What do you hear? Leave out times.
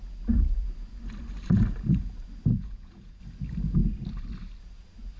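Irregular knocks and thumps on a plastic Wilderness Systems fishing kayak's hull, over a steady low rumble of water against the boat.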